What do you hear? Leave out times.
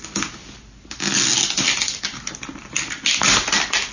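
Packaging being handled and torn: a paper seal strip peeled off a hard plastic toy shell, with crackling, short rips and sharp clicks and taps of the plastic coming in irregular bursts, and a few longer tearing stretches.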